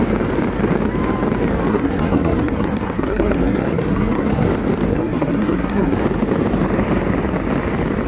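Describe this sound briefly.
Large fireworks display: a dense, continuous barrage of shell bursts and crackling with no let-up.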